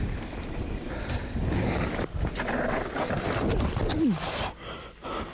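Mountain bike riding fast over a rough dirt trail: a steady rumble with dense rattling and knocking from the tyres and bike. It quietens about four and a half seconds in.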